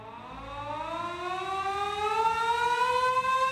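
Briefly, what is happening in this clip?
Motor-driven warning siren winding up.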